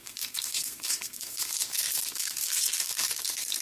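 Wrapper of a 2014-15 Upper Deck Series 1 hockey card pack crinkling in the hands as it is opened. Rapid crackles start about a third of a second in and grow louder.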